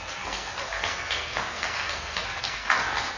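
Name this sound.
audience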